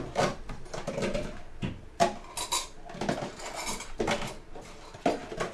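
A series of light knocks, clicks and scrapes as a new Samsung microwave oven is handled by hand.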